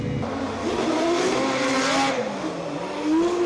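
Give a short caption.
Drift car engine revving hard, its pitch swinging up and down.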